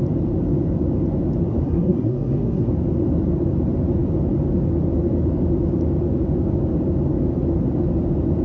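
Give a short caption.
Steady low rumble of engine and airflow noise inside the cabin of a Boeing 737-800 in flight, from its CFM56-7B engines.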